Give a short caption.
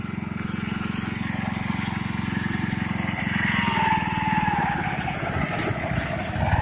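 Small garden tractor engine running steadily while towing another garden tractor on a strap over gravel.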